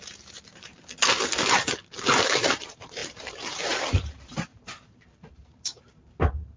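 Clear plastic poly bag crinkling and rustling in two loud bursts as leggings are pulled out of it, then lighter rustles, with two soft low thumps later on.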